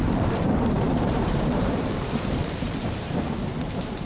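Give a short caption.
Thunderstorm: steady heavy rain with rolling thunder.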